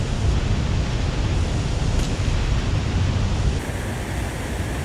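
Steady rushing noise of the river, with a heavy low rumble; the level drops slightly and the tone shifts about four seconds in.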